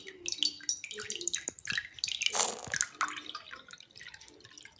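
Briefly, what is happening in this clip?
Water poured from a jug into a glass bowl.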